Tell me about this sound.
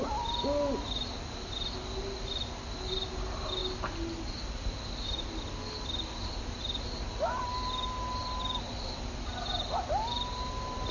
evening sounds with coyote howl and yep mixed with owls and their calls ... beautiful summer evening night sounds